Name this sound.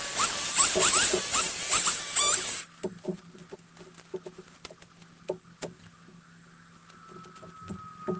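chainsaw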